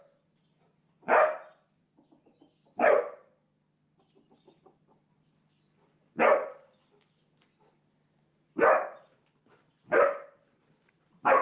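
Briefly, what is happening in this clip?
Basset hound puppy barking in play.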